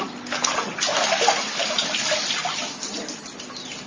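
Water splashing and sloshing in a plastic tub as a puppy is washed by hand, the splashing busiest in the first couple of seconds and dying down toward the end as the puppy is lifted out.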